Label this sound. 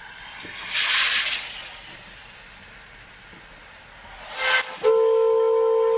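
car horn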